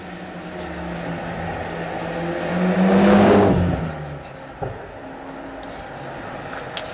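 A motor vehicle passing by, swelling to its loudest about three seconds in and then fading, over a steady low hum.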